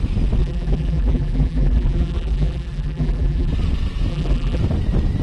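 Wind buffeting the microphone of a moving sport motorcycle, with the engine running underneath and a faint steady whine.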